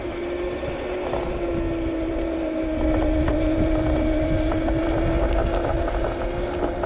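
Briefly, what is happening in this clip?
Razor E150 electric scooter's brushed motor and chain drive whining steadily under way at about 7 to 8 mph on a 6-cell lipo, over low wind and tyre rumble.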